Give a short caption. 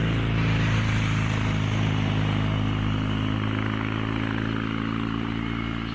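Kawasaki W800 CAFE's air-cooled 360-degree-crank vertical twin running under way.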